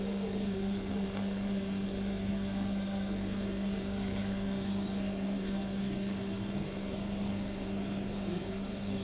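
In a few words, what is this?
voice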